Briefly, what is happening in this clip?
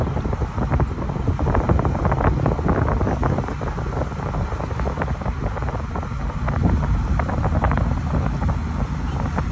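Wind buffeting the microphone in gusts, over a low, steady rumble from a small catamaran's engines as it pulls away below, churning propwash.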